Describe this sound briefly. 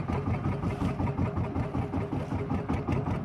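A small fishing boat's engine running with a rapid, even pulse.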